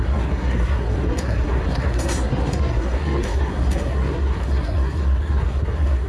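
GE C40-9W diesel-electric locomotive passing close by, its 16-cylinder diesel engine running with a deep, steady rumble and its wheels rolling on the rails.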